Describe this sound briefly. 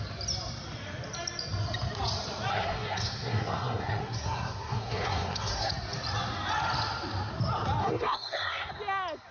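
Live basketball play on a hardwood gym floor.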